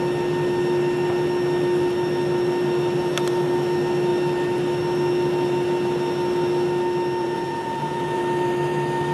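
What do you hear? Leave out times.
Cabin noise inside a taxiing Airbus A319: a steady hum and rush from the idling jet engines and air conditioning, with several steady whining tones.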